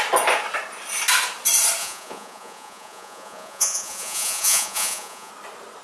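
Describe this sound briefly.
Dry spaghetti rattling out of its cardboard box into a metal cooking pot, with clinks against the pot. It comes in a few short bursts with quiet gaps between.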